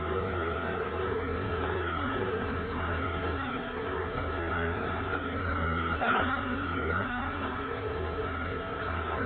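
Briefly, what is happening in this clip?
Pontoon boat's outboard motor running steadily at a constant speed, an even droning hum.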